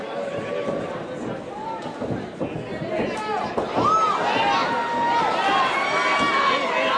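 Fight crowd and corner voices shouting and cheering over each other, swelling louder about halfway through as the fighters engage. A single sharp crack comes just after the start.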